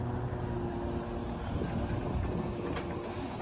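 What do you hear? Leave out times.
Hitachi 670LC hydraulic excavator working: its diesel engine running steadily under load.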